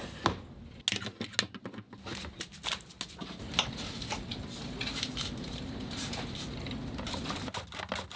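Galley handling sounds: a drawer sliding open with knocks and clatter, then an even hiss. Near the end comes a fast run of clicking strokes as red onion is pushed across a mandoline slicer's blade.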